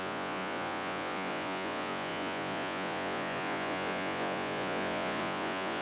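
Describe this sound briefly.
Jet engines of an Air China Boeing 777-300ER on final approach to landing.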